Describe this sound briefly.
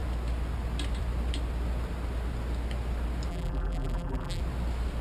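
Small metallic clicks and taps from a Yamaha 90 two-stroke outboard's crankshaft and its bearings being handled and seated in the block.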